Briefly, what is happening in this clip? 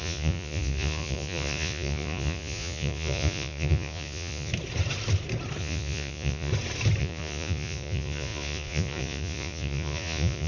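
Wind buffeting the microphone outdoors, an uneven low rumble that comes and goes in gusts.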